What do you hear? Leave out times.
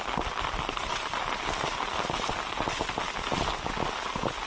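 Steady pattering of rain with many irregular sharper drops and pops.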